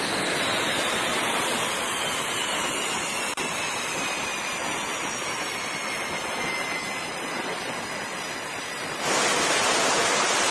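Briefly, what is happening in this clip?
Jet engines of an F/A-18 Super Hornet running at the catapult: a steady rushing roar with a high turbine whine that slowly drifts in pitch.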